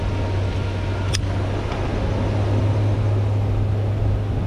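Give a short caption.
Steady low electric hum of a pond aerator's motor.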